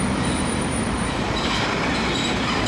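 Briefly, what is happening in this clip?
Steady city street traffic from cars and buses passing close by.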